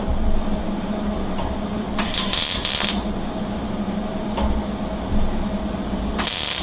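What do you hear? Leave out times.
MIG welder welding a hole shut in thin sheet-steel engine tin, turned way down because the metal is so thin.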